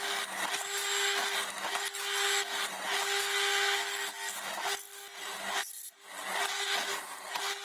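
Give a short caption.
Benchtop hollow-chisel mortiser: a few knocks and clicks as the timber is set in place.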